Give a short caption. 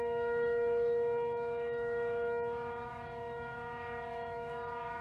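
Sentry 10V outdoor warning siren sounding a steady single tone during a tornado siren test.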